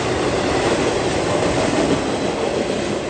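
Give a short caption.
Freight train of autorack cars rolling steadily past: a continuous rumble and rattle of steel wheels on the rails, with scattered clicks.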